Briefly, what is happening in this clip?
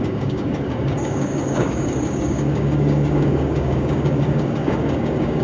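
Y1 railcar's Volvo diesel engines pulling away and gathering speed, the low engine note rising and changing pitch in steps.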